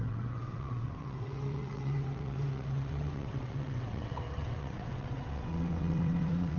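Car engines idling steadily.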